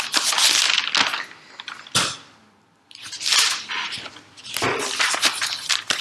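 Rustling and crinkling noise in four or five irregular bursts with short gaps between them.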